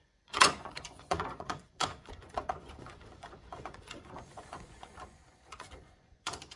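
Hand screwdriver tightening the card reader's mounting screws in a vending machine door: irregular metallic clicks and taps of the tool on the screws and steel frame, the loudest about half a second in.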